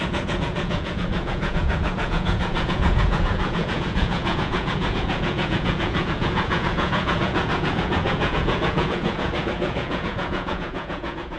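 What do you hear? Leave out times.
Heritage steam train's wooden passenger carriages rolling past on the track.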